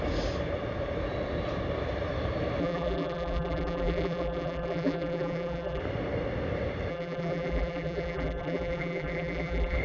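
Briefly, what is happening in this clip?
Running noise heard inside the car of an AREX commuter train in a tunnel: a steady rumble of wheels on rails.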